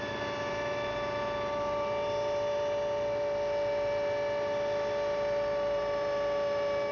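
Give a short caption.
Hummingbird helicopter with a Donovan drag-race V8 engine, heard from the cockpit in flight: a loud, steady whine made of several tones.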